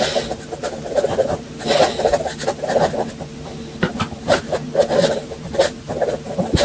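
Ballpoint pen scratching on paper in short, irregular strokes, with occasional sharp ticks as the tip lands. The sound is faint.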